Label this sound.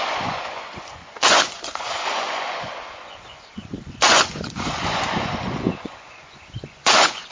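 gunshot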